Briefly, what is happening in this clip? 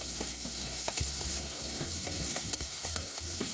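Onion, carrot and bell pepper sizzling in oil in a stainless steel pan, stirred with a spatula, with a steady hiss and many small crackles throughout.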